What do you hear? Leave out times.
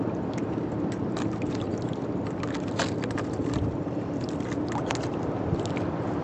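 Steady wash of water around a wooden boat.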